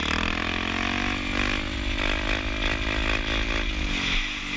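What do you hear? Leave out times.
Honda XR650L's single-cylinder four-stroke engine running under way, with wind rushing over the microphone.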